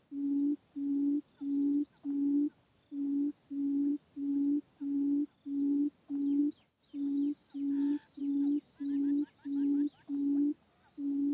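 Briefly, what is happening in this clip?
A buttonquail's low booming call.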